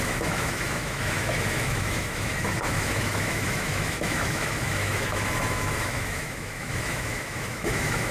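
Spoon stirring a pot of beetroot-and-meat curry, giving a few light clicks against the pot, over a steady rushing noise from the stove.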